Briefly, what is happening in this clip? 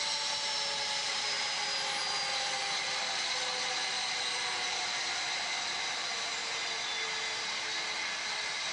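MD 900 Explorer helicopter on the ground with its twin turboshaft engines and main rotor running down after landing. A steady loud rush with several whines that fall slowly and evenly in pitch as the turbines spool down.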